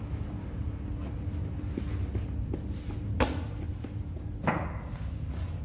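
Lavash dough slapped with a cushion onto the hot inside wall of a clay tandoor oven: two sharp thumps about three and a half and four and a half seconds in, over the oven's steady low rumble.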